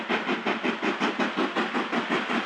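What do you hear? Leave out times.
BR Standard Class 4 tank steam locomotive working hard, its chimney exhaust beating in a rapid, even rhythm.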